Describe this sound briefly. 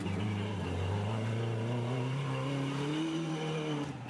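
Pickup truck engine revving hard under load on a dirt obstacle course, its pitch climbing and dropping with the throttle.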